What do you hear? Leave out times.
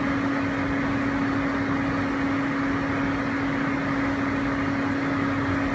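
Steady low hum over a faint hiss.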